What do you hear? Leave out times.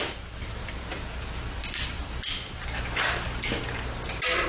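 Irregular metallic clicks and knocks of hand tools being handled and set against a transmission's steel oil pan and its bolts.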